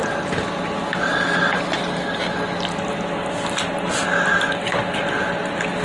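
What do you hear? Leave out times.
A utensil stirring a thick, creamy sauce with oxtail and vegetables in a slow-cooker crock: soft wet squelching with scattered sharp clicks of the utensil against the crock, over a steady low hum.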